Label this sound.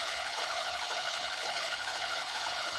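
sewing machine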